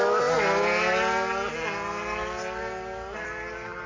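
Simson two-stroke mopeds accelerating hard away in a sprint race. The engine note climbs and drops sharply three times as they shift up through the gears, and it fades as the bikes pull away.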